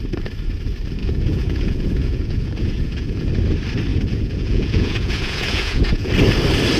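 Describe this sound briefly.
Wind rushing over the microphone and skis scraping and carving across packed snow during a fast downhill run, with the hiss swelling and easing from turn to turn.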